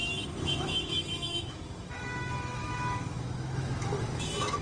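Vehicle horns honking in street traffic. A high horn blast lasts about a second and a half, then a lower-pitched horn sounds for about a second, then a short high toot comes near the end, over a steady traffic rumble.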